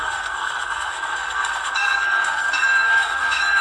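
Sound decoder of a Rapido HO-scale MR20C model diesel locomotive playing the diesel idle through its small speaker. About halfway through, the locomotive's bell starts ringing steadily, about once every three-quarters of a second.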